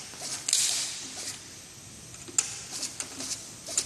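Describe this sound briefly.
Automatic flat labeling machine running, with a steady low hum under irregular clicks and rattles as plastic parts ride the conveyor and the label web is fed.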